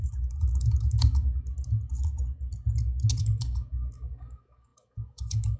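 Computer keyboard typing: rapid keystrokes, each with a sharp click over a dull thud, with a short pause about five seconds in.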